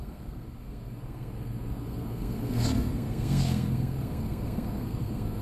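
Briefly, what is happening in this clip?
BMW E90 330i's N52 3.0-litre straight-six heard from inside the cabin, driving along with steady road and tyre rumble.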